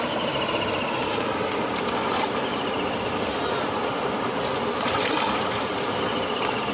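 A hooked rohu thrashing and splashing at the water's surface as it is played in to the bank, with one louder splash a little past the middle, over a steady rushing background.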